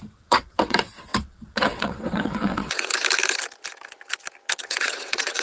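White card stock being handled and a die-cut log shape worked free of the cutting die: paper rustling and crinkling with irregular small clicks and taps.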